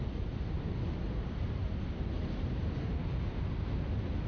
Railway Station, Katowice, Poland - (54) Train anouncements at the railway station
Train anouncements at the railway station.
binaural recording with Soundman OKM + ZoomH2n
sound posted by Katarzyna Trzeciak
2 December 2016, 17:48